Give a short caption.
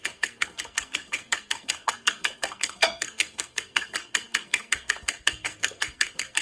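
A metal fork beating eggs in a ceramic bowl.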